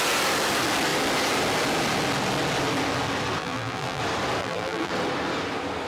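F-35C's F135 turbofan jet engine running loud as the fighter touches down for an arrested landing on the carrier deck: a steady rush of jet noise that eases slowly.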